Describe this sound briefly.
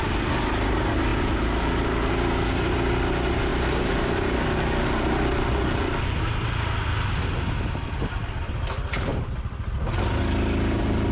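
Honda Super Cub C125's single-cylinder four-stroke engine and exhaust running steadily as the bike rides along.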